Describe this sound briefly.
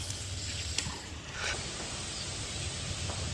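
Catfish rod and baitcasting reel being cast.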